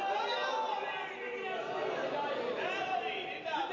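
Only speech: a man's voice declaiming over microphones.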